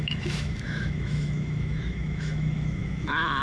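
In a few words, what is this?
human groan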